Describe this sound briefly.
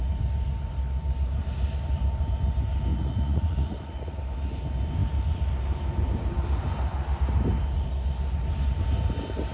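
Canadian National SD70M-2 diesel-electric locomotive's EMD 710 two-stroke prime mover running just after startup: a deep, steady rumble with a steady whine above it.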